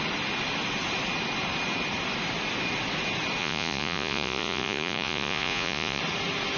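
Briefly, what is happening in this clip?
Steady rushing machine noise of an automatic furniture spray-painting line, with faint humming tones and one short click late on.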